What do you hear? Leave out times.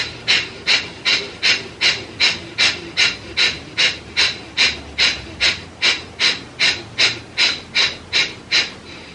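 Kapalbhati (breath of fire) breathing.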